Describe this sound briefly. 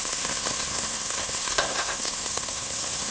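Scallops searing in very hot safflower oil in a cast iron skillet, a steady sizzle. Metal tongs move the sticking scallops.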